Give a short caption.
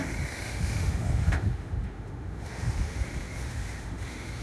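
Corded electric fillet knife running with a steady high whine while cutting a redfish fillet along the backbone.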